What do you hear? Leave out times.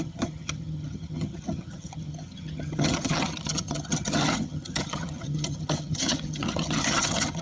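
Cardboard shipping box being handled and opened by hand, the packing tape cut and the flaps pulled open.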